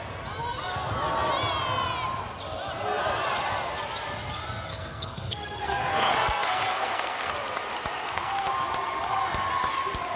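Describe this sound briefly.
Basketball game on a hardwood court: sneakers squeaking in short chirps, the ball bouncing, and players and spectators calling out indistinctly.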